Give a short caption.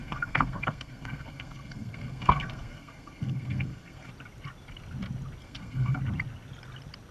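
Kayak paddling: water splashing and lapping around the kayak's hull with irregular splashes from the paddle strokes, and now and then a sharper splash or knock.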